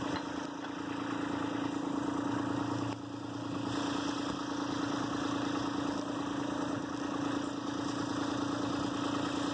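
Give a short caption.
Kubota B2650 compact tractor's three-cylinder diesel engine running steadily.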